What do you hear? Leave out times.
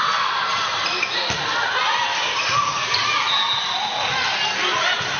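Volleyball gym sound: constant crowd chatter in a large hall, with many sharp ball strikes and bounces.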